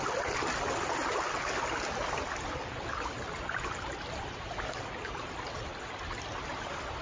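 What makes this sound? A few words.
stream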